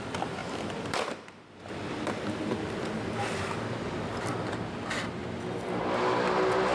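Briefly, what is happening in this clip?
Clear plastic blister tray crackling and clicking as it is handled and lifted from its box.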